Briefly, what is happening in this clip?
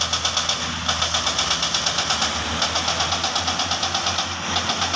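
Diesel engines of heavy earthmoving machinery running.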